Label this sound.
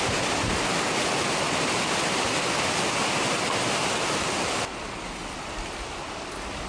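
ambient noise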